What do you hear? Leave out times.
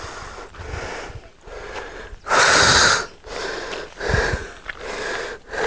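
A person breathing hard from the effort of climbing a steep hill path, in short repeated puffs.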